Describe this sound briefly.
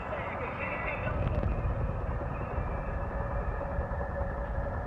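Outdoor traffic ambience from a nearby road: a steady wash of passing vehicles.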